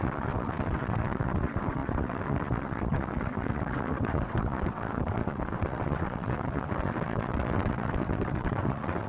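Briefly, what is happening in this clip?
Wind buffeting the microphone aboard a moving Yamaha AR210 jet boat: a loud, steady, gusty rush with no breaks.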